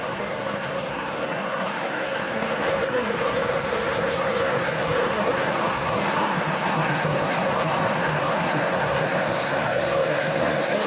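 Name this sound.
truck engine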